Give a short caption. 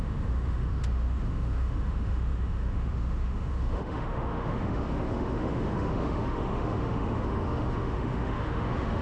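Van on the move towing a boat trailer: a steady low rumble of engine and tyres on the road.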